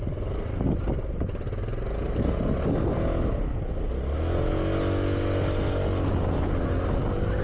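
A motor vehicle engine running, its pitch dipping and rising about a third of the way in, then holding steady.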